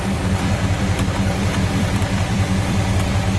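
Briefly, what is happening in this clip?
A 1964 Chevrolet Impala's engine runs with a steady low rumble as the car rolls slowly onto gravel.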